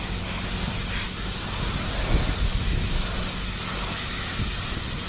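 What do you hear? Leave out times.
Water spraying hard from a pressure-washer wand onto a marble statue: a steady hiss with a low hum underneath.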